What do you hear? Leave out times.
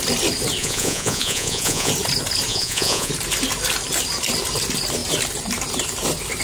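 A group of piglets eating dry meal from a concrete trough: continuous crunching, chomping and snuffling, with occasional soft grunts.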